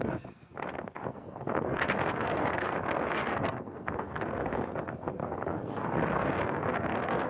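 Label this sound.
wind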